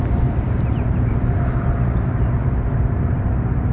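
Wind buffeting the microphone: a steady, uneven low rumble on open water, with a faint steady hum underneath.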